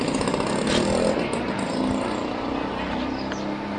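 A small engine running steadily with an even buzzing drone.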